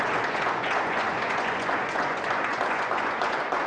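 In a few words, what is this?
applause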